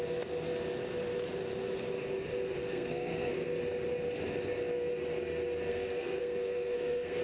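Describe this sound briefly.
Chairlift base-terminal machinery running with a steady whine and a low hum.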